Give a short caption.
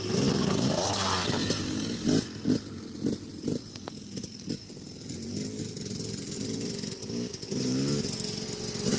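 Dirt bike engines revving up and down as riders accelerate across the field, the pitch rising and falling again and again with throttle blips and gear changes.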